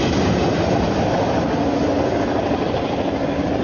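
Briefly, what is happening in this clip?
A freight train's hopper wagons rolling away on the rails, their wheel noise fading steadily into the distance.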